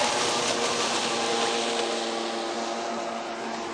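Bayliner 1750 motorboat's engine running steadily under way, a constant drone over water rushing past the hull, easing slightly toward the end.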